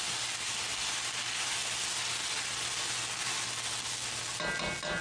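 Diced green pepper, red onion and celery sautéing in olive oil in a heavy enamel pan: a steady sizzle. Near the end a spatula knocks and scrapes against the pan a few times.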